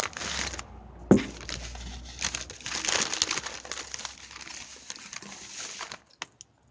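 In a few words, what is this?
handling noise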